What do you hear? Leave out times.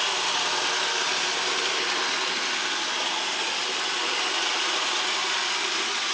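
iRobot Dirt Dog robot floor sweeper running on a hard floor, a steady mechanical whir that holds at an even level throughout.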